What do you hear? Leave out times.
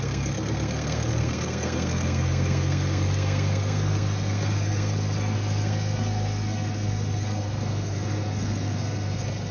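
A farm machine's diesel engine running steadily under load.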